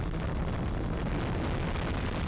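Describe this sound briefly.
Four RCX H2214 950KV brushless motors driving 10x4.5 propellers on a quadcopter, heard from its onboard camera in flight: a loud, steady buzzing hum whose pitch shifts with throttle, with a faint high whine above it. Several times the hum swells with a rush of air noise.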